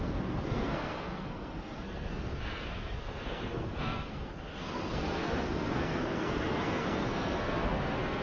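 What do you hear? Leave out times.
Ocean surf washing and breaking on the beach, with wind buffeting the microphone.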